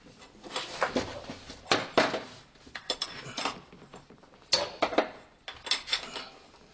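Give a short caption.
Irregular metallic clinks and clatters of hand tools against metal fuel-line fittings on a diesel injection pump, in quick clusters.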